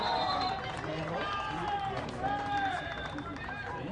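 Several people's voices talking and calling out over one another, with no clear words.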